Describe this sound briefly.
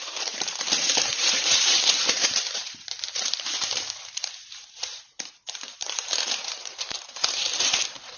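Small plastic bags of diamond-painting drills crinkling and rustling as they are handled and sorted through.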